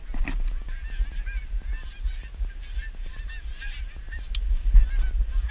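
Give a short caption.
12-gauge over-and-under shotgun firing at geese.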